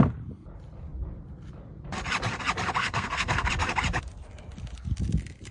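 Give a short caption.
Hacksaw cutting through the rib bone of a beef tomahawk steak.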